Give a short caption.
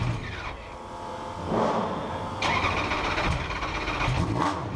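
Súper TC2000 race car's engine, heard from inside the cockpit: a few short cranking bursts.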